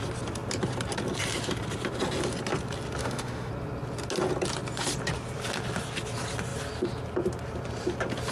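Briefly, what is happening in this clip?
Plastic moisture barrier sheet being peeled off a truck's inner door panel.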